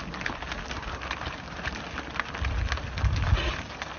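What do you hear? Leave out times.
Many cattle hooves walking on a gravel road, an uneven patter of crunches and clicks as the herd files past, with a few low rumbles.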